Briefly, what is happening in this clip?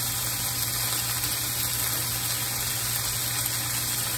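Yellow squash and onions frying in oil in a hot cast iron skillet, a steady even sizzle while they brown undisturbed, over a constant low electrical hum.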